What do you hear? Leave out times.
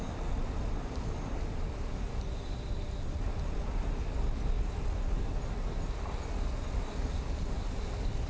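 Wind buffeting the microphone and tyre rumble on a bicycle ride along a road, a steady low rumble.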